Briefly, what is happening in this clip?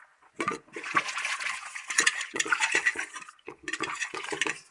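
A hand swishing and splashing through water in an aluminium pot, squeezing apart lumps of milk powder to mix it in. A few faint sloshes come first.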